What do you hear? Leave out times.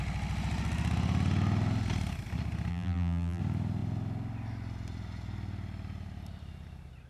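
2021 Harley-Davidson Street Bob's Milwaukee-Eight 114 V-twin running through its stock exhaust as the bike rides past and away, sounding subdued.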